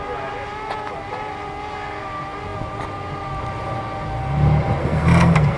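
An SUV's engine running as it crawls over a rock step, with a steady whine throughout. It gets louder for about a second and a half near the end.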